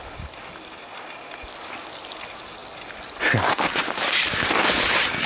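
A faint, still outdoor hush. About three and a half seconds in, it gives way to a run of irregular crunching steps in packed snow that grows louder toward the end.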